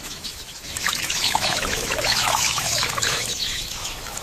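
Water pouring and splashing, swelling about a second in and easing off after a couple of seconds.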